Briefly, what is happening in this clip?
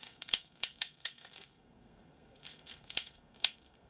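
Sharp plastic clicks of 6 mm BBs being pushed into a Tokyo Marui USP9 gas blowback pistol magazine from a hand-held BB loader.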